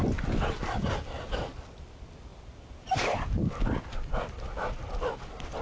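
A dog barking sharply twice, about three seconds apart. Each bark is followed by a rapid run of thumps and rustling as the dog runs, heard close up from a camera harness on its back.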